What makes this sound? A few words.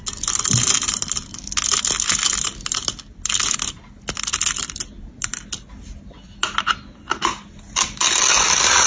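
coffee grinder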